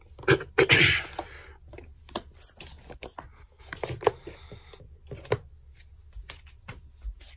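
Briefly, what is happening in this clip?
A person breathing hard during push-ups: a string of forceful exhales.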